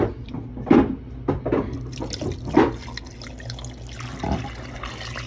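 Water poured from a clear plastic container into a pot of beef shanks and vegetables, splashing. There are a few loud splashes in the first three seconds and a steadier pour near the end.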